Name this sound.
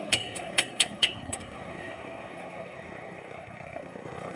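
metal parts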